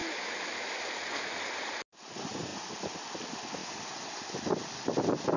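River rapids rushing over rocks: a steady hiss of running water, cut off for a moment about one and a half seconds in. Near the end, wind buffets the microphone in irregular gusts.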